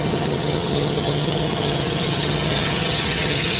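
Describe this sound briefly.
Steam locomotive #1309, a 2-6-6-2 Mallet, moving slowly with its passenger train: a steady hiss of escaping steam over the rumble of the engine and cars.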